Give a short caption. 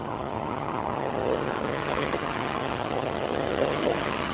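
Steady city street and traffic noise.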